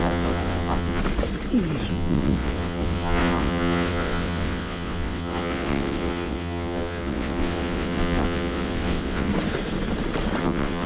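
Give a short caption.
Trek Remedy 8 mountain bike descending a rough, wet trail: continuous rattling and clattering of the bike and tyres over the ground.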